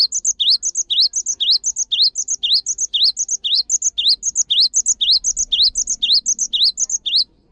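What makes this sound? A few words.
tit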